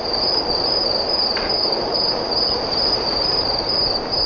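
Crickets chirping in an even, steady rhythm as a night ambience bed, faint, over a low hiss.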